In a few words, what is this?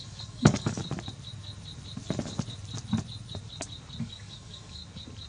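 insect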